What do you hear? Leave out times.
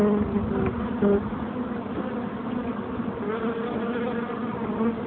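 Honeybees buzzing at the entrance of their hive, many wings together making a steady hum that swells louder now and then.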